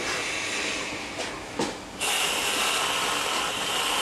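Aerosol whipped cream can spraying upside down: a steady hiss of cream and propellant, which starts about two seconds in.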